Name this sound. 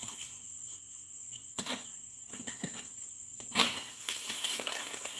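insects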